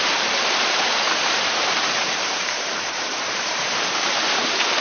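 Small waterfall pouring into a shallow rock pool: a steady, even rush of falling and splashing water.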